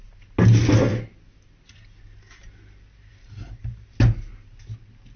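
Bench power supply's bare metal chassis being handled on a workbench: a short scraping rustle about half a second in, then a single sharp knock.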